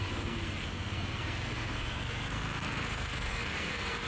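Steady low hum of motor vehicle engines with street traffic noise.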